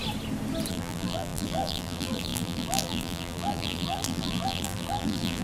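Small songbirds, sparrows and great tits, chirping in quick short calls throughout, over a steady low hum. Through the middle a lower, rising note repeats about twice a second.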